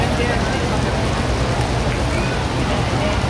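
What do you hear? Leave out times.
Busy city-square ambience.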